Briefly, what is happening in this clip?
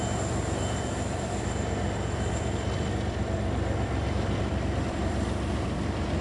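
GE GEVO diesel locomotive's engine chugging under heavy load as the freight pulls away slowly, with the loaded centerbeam lumber cars rumbling past on the rails.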